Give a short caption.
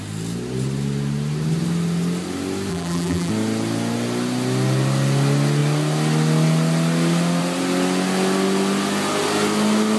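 Subaru BRZ's 2.0-litre flat-four running through a PERRIN cat-back exhaust during dyno pulls.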